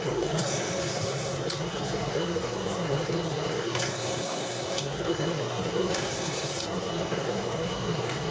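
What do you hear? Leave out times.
CO2 fractional laser system running with a steady machine hum.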